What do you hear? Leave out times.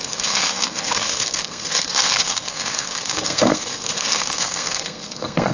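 Aluminium foil wrapping being cut with a knife, torn and peeled open by hand: a steady run of irregular crinkling and crackling.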